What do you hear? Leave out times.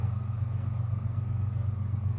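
Diesel locomotives of a Florida East Coast freight train approaching and passing close, a steady low engine rumble that grows louder over the first two-thirds.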